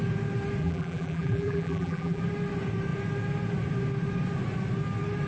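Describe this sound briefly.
Fireproofing spray rig running steadily while WR Grace Monokote cementitious fireproofing is sprayed through a compressed-air pole gun: a constant loud drone with a steady hum over it and a faint hiss.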